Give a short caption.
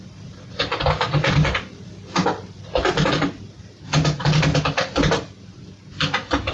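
Typing on a Commodore VIC-20 keyboard: irregular runs of quick keystrokes with short pauses between them.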